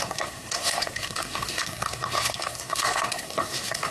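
Irregular light clicks and clatter of hard plastic against metal as a GoPro in its plastic housing, on a stainless steel Ikea-timer base, is handled.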